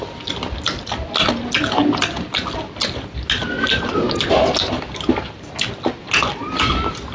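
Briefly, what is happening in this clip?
Close-up chewing and wet lip smacking of a person eating rice and fish curry by hand, with many short irregular wet clicks.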